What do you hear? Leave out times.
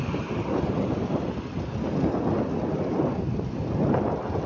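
Wind buffeting the microphone and road rush from a moving motorcycle, a loud, steady, rough noise with no clear engine note.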